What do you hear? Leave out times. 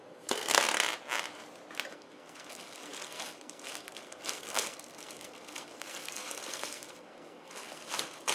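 Clear plastic bag crinkling and rustling as it is cut open and pulled off a telescope, in irregular sharp crackles with a few longer rustling stretches.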